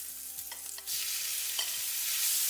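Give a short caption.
Garlic and onion frying in oil in a stainless steel skillet, with a slotted spatula scraping and tapping the pan.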